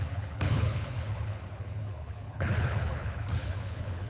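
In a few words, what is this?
basketball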